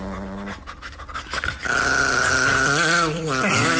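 A chihuahua howling in a high, wavering pitch from about two seconds in, with a man's lower voice howling along with it near the end.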